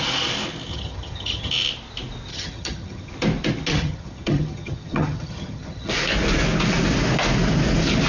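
Plastic trim clips and trim being worked by hand on a van body: scattered clicks and knocks, after a faint steady high tone at first, then a rising rush of noise that ends in a loud thump at the very end.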